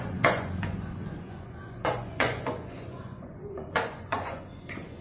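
Hammer striking the handle of a wood chisel, about nine sharp knocks mostly in quick pairs, as the chisel cleans out a hole chopped through a block of wood.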